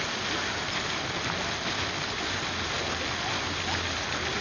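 Steady rush of running, splashing water, even and unbroken, with faint voices of passers-by underneath.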